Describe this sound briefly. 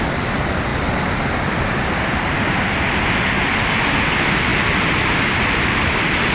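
Fast mountain river rushing over boulders in whitewater rapids.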